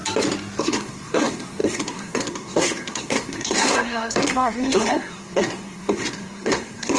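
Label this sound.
spatula stirring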